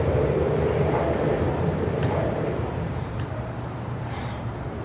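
A cricket chirping in repeated short, high chirps, a few every second, over a faint low hum of night ambience.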